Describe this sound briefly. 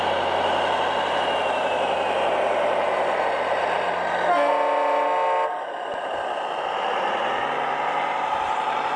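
Steady vehicle noise from model construction machines.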